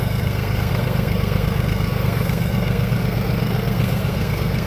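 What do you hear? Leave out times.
RK 37 compact tractor's engine running steadily as its front loader moves implements.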